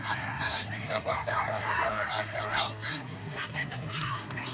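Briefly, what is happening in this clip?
Many voices shouting and calling at once from a youth football sideline crowd, overlapping throughout, over a steady low hum.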